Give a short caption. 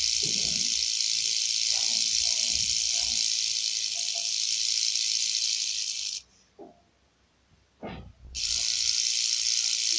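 Rattlesnake shaking its rattle.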